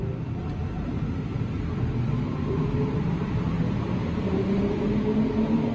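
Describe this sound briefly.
Alstom NS-93 rubber-tyred metro train running, heard from inside the car.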